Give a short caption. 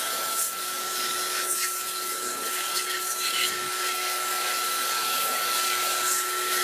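A motor-driven cleaning machine running with a steady high hiss.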